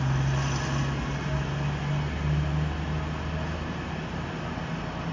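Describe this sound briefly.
Class 222 Meridian diesel multiple unit pulling out under power.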